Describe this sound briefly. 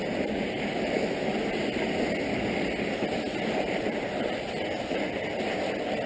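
Mountain bike tyres crunching steadily over snow.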